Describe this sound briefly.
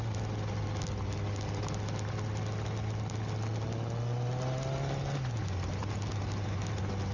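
Motorcycle engine running under way, a steady drone over a constant hiss of wind. The engine note climbs slightly.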